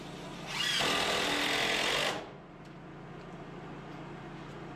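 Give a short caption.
A power drill-driver driving a screw into the door trim.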